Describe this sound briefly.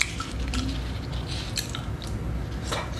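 A person biting and chewing pieces of bone-in spicy chicken: many short, irregular clicks and smacks, over a steady low hum.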